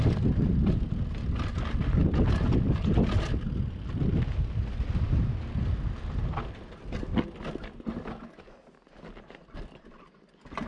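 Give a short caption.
Mountain bike descending a rough trail: wind buffets the microphone under a steady rumble and rattle of the bike over rocks and roots.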